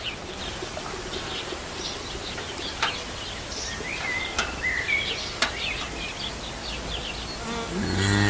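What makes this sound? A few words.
cow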